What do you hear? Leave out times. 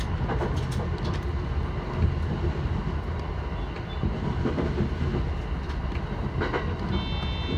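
Running sound of a JR East E129 series electric train heard inside the car: a steady rumble of wheels and running gear on the rails, with scattered clicks from the track.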